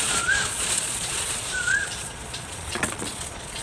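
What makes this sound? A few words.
gear handling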